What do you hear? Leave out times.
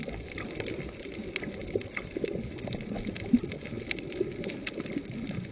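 Underwater ambience.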